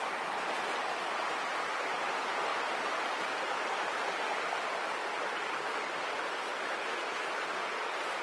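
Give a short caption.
Mountain stream rushing steadily over a rocky bed, a constant even roar of water. A few faint clicks.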